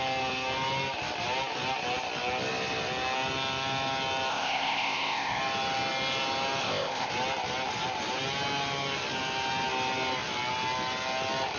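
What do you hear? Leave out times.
Two-stroke chainsaw running at full throttle, ripping lengthwise along a waru log.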